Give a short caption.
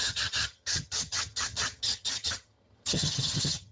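Cloth rag rubbing briskly over a metal carburettor body in quick repeated strokes.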